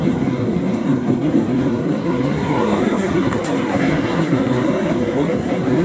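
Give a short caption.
Loud rushing rumble of a train running at speed, heard from an open carriage window as another train passes on the next track.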